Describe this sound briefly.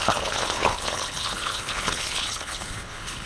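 Water pouring into a steel bowl of dry basmati rice.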